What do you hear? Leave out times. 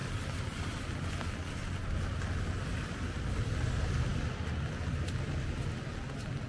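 Rainy city street ambience: steady traffic rumble with the hiss of tyres on wet road and falling rain.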